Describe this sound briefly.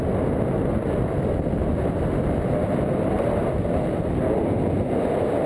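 Wind rushing over the microphone of a pole-held camera in flight under a tandem paraglider.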